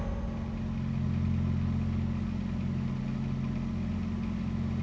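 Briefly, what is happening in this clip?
Jet aircraft engines running steadily, with several held whining tones over a low rumble.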